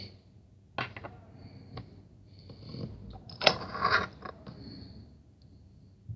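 Clear plastic wrapping on a model airliner crinkling and rustling as hands work it off, with a few small clicks and taps; the loudest rustle comes about three and a half seconds in.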